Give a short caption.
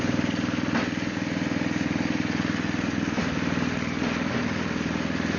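Toro 521 snowblower's 5 hp Tecumseh engine running steadily while the newly adjusted auger drive engagement is tried out.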